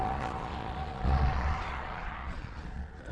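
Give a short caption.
A motor vehicle passing by.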